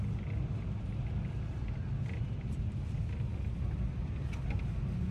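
Angkot minibus engine running with a steady low rumble, heard from inside the passenger cabin, with faint street noise.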